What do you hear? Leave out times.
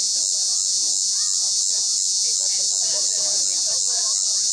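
Steady, high-pitched chorus of summer insects with a fine, even pulse, the loudest sound throughout. Faint distant voices are heard under it now and then.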